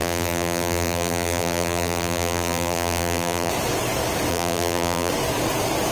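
Steady rain falling, a constant even hiss.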